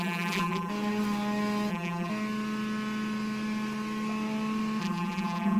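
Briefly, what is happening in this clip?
Black+Decker centrifugal juicer's motor running steadily with a high whine as carrots are fed through its shredding disc.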